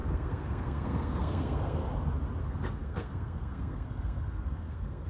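City road traffic: a steady low rumble of passing vehicles, with two short clicks about two and a half seconds in.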